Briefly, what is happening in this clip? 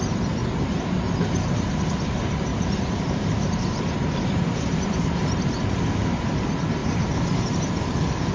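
Steady low rumble of a passing steam-turbine Great Lakes freighter, the Herbert C. Jackson, its machinery and propeller churning as the stern comes abeam. A faint steady whine runs through the rumble.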